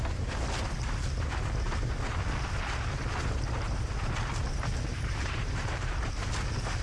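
Strong wind buffeting the microphone of a camera mounted on a windsurfing rig, a loud steady rumble, with many short splashes of chop hitting the board as it sails.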